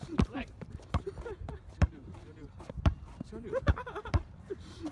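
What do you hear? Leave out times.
Basketball dribbled on asphalt: sharp bounces at uneven intervals, with voices calling out between them.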